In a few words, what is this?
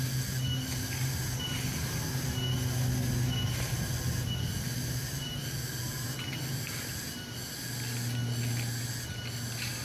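insects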